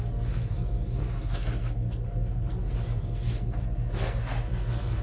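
A steady low electrical hum fills the background, with a couple of faint soft rustles as a paper napkin is handled.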